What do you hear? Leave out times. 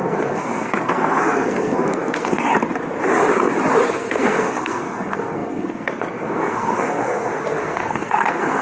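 Skateboard wheels rolling and carving across a concrete bowl, a continuous grinding roll that swells and fades as the rider pumps the walls, with occasional sharp clacks of the board on the concrete.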